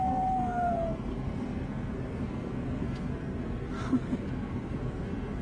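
Steady road and engine rumble inside a moving car's cabin. A long, steady high tone is heard for about the first second and drops slightly as it ends. A short knock comes about four seconds in.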